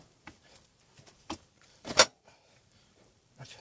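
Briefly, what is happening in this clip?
Metal parts clinking and rattling as a motorcycle rear wheel is refitted by hand: scattered sharp clicks and knocks.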